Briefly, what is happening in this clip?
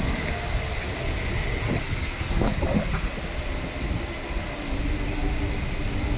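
Wind buffeting the microphone of an action camera on a moving bicycle, with a steady low rumble of the ride that rises and falls in level.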